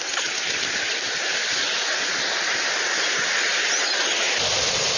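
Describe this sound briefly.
Rushing water of a rocky stream and small waterfall.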